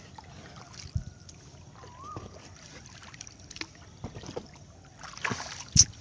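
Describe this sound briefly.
Water splashing and sloshing beside a small boat.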